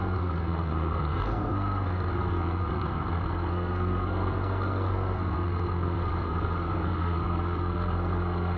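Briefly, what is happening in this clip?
500cc mini sprint engine running hard at racing speed, heard from onboard the car, its pitch rising and falling gently as the throttle comes on and off through the turns.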